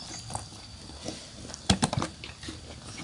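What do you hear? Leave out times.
Eating sounds: quiet chewing and small clicks of a spoon and fingers against plates.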